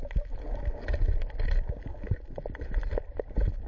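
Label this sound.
water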